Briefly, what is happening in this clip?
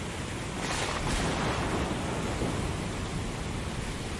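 Thunderstorm over the sea: a steady rush of heavy rain and surf, broken by about six short, sharp cracks of thunder.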